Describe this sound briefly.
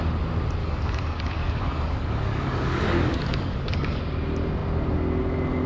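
Honda Zoomer-X scooter's small single-cylinder engine running steadily under way, with road and traffic noise around it; its pitch rises and falls now and then with the throttle.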